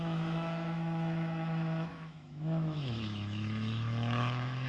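2004 Dodge Ram 2500's 5.9 L Cummins diesel, fitted with an S366 turbo, running loud as the truck drives past. Its steady drone drops in pitch a little after halfway, with a hiss over it in the second half.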